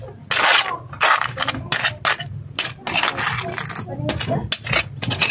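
A metal spoon or ladle scraping and clinking against a cooking pot in quick, irregular strokes while the dish is stirred.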